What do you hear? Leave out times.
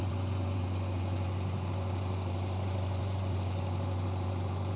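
Mini's A-series four-cylinder engine running steadily with an even, deep hum, heard up close under the open bonnet while its twin SU carburettors are being tuned.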